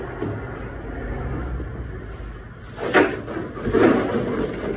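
Handling noises: knocks and scrapes of objects being moved and set down, with the loudest two about three and four seconds in, over a low background rumble.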